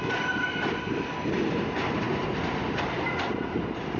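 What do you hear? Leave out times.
New York subway L train pulling out of an elevated station, its electric traction motors giving a steady whine over the rumble of wheels on rail.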